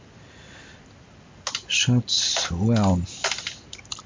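Typing on a computer keyboard: a short run of keystrokes starting about one and a half seconds in, as a few letters are typed.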